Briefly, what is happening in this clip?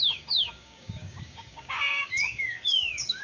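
Small birds chirping in quick sweeping notes over lower clucking from chickens.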